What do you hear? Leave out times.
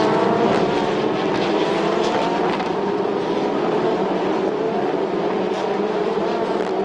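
A pack of Formula Renault 2.0 single-seaters racing, their four-cylinder engines revving high with the pitch rising and falling as they accelerate, change gear and pass.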